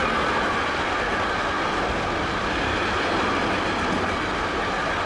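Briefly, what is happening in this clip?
Freight train approaching and rolling past.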